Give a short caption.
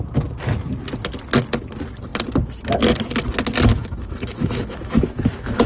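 A knife cutting through a cardboard box, with irregular soft scrapes, clicks and crinkles as the cardboard and its plastic-wrapped contents are handled.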